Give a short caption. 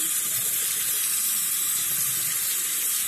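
Tap water running steadily into a sink, splashing over a cut-open plastic coffee pod and rinsing grounds toward the drain.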